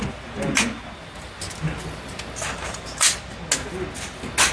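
A few sharp gunshot reports echoing in an indoor shooting range, the loudest about three seconds in.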